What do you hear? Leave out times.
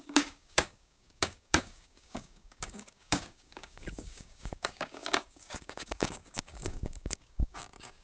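Paper dust bag of a Numatic vacuum cleaner crinkling and rustling as it is handled.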